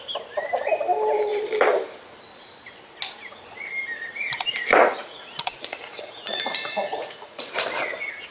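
A kitchen knife cutting tomato on a wooden board, with a few sharp knocks, the loudest about five seconds in. Birds call and chirp throughout, with clucking chickens among them.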